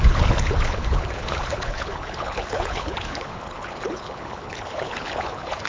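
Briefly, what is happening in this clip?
Dental suction tube hissing and gurgling as it draws up saliva, with scattered short scrapes and clicks of a hand scaler chipping tartar off the lower front teeth.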